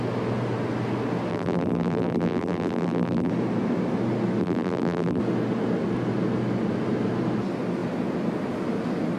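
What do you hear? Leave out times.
Steady, fairly loud rumbling noise with a constant low hum underneath, machine-like and without distinct events.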